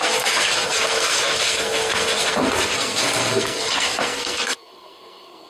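A dog panting among footsteps and light knocks as a wooden cabinet is carried in and lowered, with one sharp knock about two seconds in. The sound drops abruptly to near silence about four and a half seconds in.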